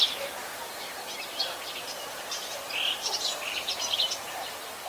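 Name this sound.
songbird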